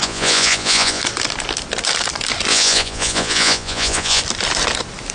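Ration-pack biscuit packet crinkling and tearing in the hands as it is opened, in a run of irregular crackles that stops about five seconds in.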